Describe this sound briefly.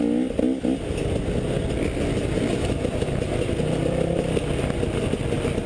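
Enduro dirt bike engine running under load, its pitch rising and falling again and again with the throttle over a steady rumble.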